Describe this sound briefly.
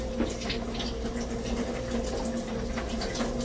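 Tap water running into a sink as fishing gear is rinsed under it to wash off the salt, with small clicks and splashes from the handling over a steady low hum.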